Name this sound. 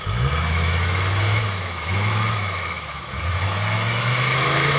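SUV engine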